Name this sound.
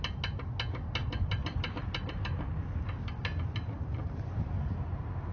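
sway bar link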